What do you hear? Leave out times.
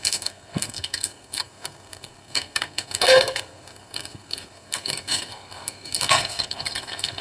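Plastic spatula scraping and clicking against a non-stick coated fry pan as it is worked under a fried egg cooked without oil, prying loose an egg that has stuck to the pan. Short, faint scratchy strokes.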